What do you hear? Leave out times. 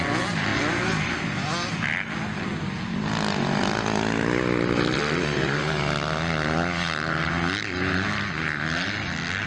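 Several 250cc motocross bikes racing, their engines revving up and falling back again and again as they accelerate out of corners and shift gears.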